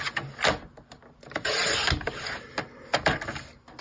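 Sliding-blade paper trimmer cutting a sheet of patterned paper: a sharp click a little over half a second in, then about a second of the blade carriage scraping along its track through the paper, followed by a few light clicks as the paper is handled.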